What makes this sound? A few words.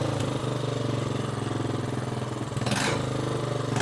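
motorcycle engine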